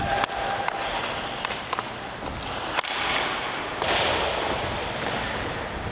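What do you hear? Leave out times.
Ice hockey play: skate blades scraping and hissing across the ice, with several sharp clacks from sticks and puck.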